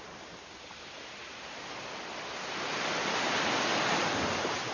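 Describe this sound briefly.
Sea waves washing onto a beach, with the rush of surf swelling and falling back in several surges.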